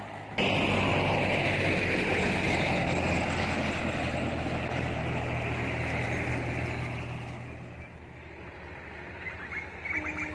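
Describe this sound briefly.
A motor vehicle's engine running past on the road.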